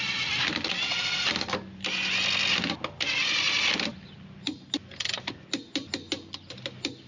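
A cordless power tool with a socket spins lug nuts onto a wheel in two long runs, its motor whining and bending in pitch. After that comes a quick, uneven run of clicks from a hand wrench ratcheting as the lug nuts are snugged down.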